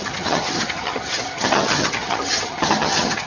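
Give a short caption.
Automatic face-mask making machines running: rapid, continuous mechanical clicking and clattering from the moving stations over a steady hum and a faint high whine.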